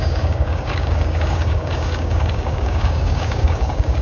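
Model diesel locomotive, a modified Roundhouse 'Hercules', and four wagons trundling slowly along garden-railway track: irregular light clicks of small wheels running over the rails, over a steady low rumble.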